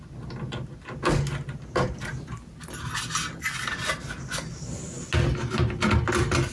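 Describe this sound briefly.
Small handling noises of a CPU cooler's fan cable being plugged into a PC motherboard and the heatsink and fan shroud being set down into the metal case. Scattered clicks and light rubbing.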